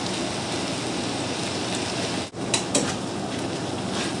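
Diced ratatouille vegetables sizzling steadily in a stainless steel pan on lowered heat. A brief break about halfway through, then a couple of light clicks.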